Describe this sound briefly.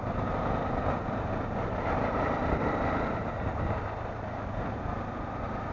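Honda motorcycle engine running at a steady pace while riding, mixed with wind and road noise.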